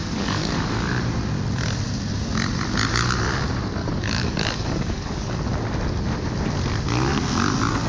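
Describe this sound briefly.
Several dirt bike engines running and revving up and down as the bikes ride along in a pack, heard close from a moving bike.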